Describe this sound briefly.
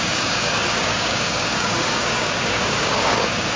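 A fire engine running.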